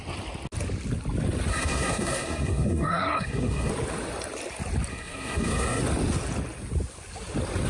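Small waves washing over shoreline stones and around boots in shallow water, with wind buffeting the microphone. A brief wavering high cry rings out about a third of the way in.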